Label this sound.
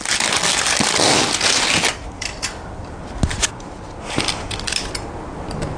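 plastic wrap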